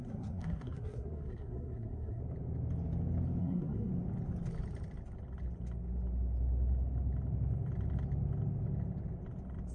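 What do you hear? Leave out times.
Lorry engine and tyres running at road speed, heard from inside the cab.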